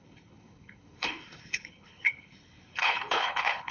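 Two sharp clicks of slate pencils being handled, then from about three seconds in a quick run of crisp crunches as a slate pencil is bitten and chewed.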